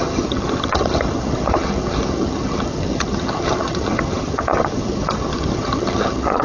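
Spinning reel on a surfcasting rod being cranked by hand to wind in line after a cast, with soft irregular clicks and knocks from the reel and handling, the loudest near the end, over a steady low background hiss.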